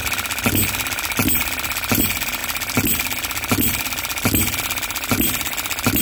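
Retrol OKMO B01 model hit-and-miss engine, a 3.6 cc water-cooled single-cylinder four-stroke petrol engine copied from the Baker Ball Top Monitor, running freshly started. It fires with a sharp pop about every three-quarters of a second, with light mechanical ticking in between.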